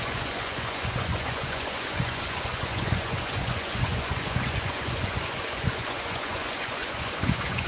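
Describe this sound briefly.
Shallow rocky stream running steadily, an even rush of water with irregular low rumbles underneath.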